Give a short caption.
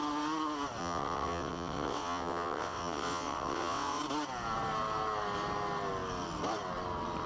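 Dirt bike engine heard from the rider's own bike, revving hard.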